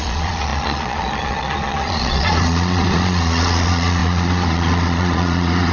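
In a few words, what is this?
dump truck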